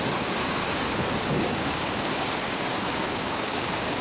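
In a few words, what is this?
floodwater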